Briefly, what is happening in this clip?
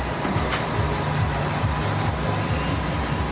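Case IH tractor's diesel engine running under heavy load at steady revs as it drags a tractor-pulling sled along the track.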